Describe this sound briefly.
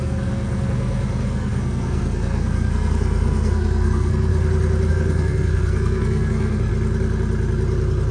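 Cold start of a 392 Hemi V8 (6.4-litre Gen III crate engine) breathing through custom headers and a 3-inch exhaust. A few light clicks come first.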